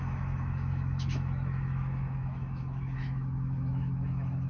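An engine idling steadily, a constant low drone, with a short sharp click about a second in.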